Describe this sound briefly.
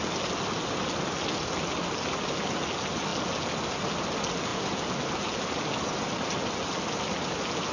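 Continuous rain falling steadily: an even hiss of rain with many fine drop ticks, unchanging in strength.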